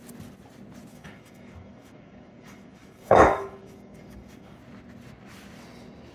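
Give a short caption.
Pasta dough being kneaded by hand on a stone countertop: faint soft pressing and rubbing.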